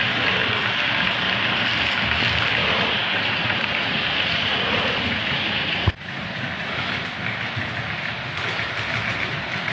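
Piko model SU45 diesel locomotive and its coaches running on model railway track: a steady hiss and rumble of the motor and wheels on the rails. It cuts out abruptly about five and a half seconds in and comes back somewhat quieter.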